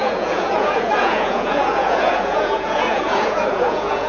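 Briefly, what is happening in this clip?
Football stadium crowd: a dense, steady babble of many voices chattering and calling out, with no single voice standing out.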